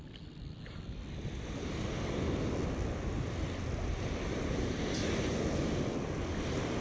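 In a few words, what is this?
ocean waves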